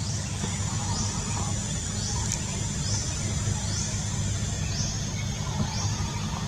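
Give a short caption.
Forest ambience.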